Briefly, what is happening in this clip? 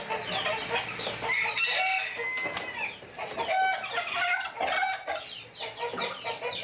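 A flock of chickens clucking and calling without a break, many calls overlapping.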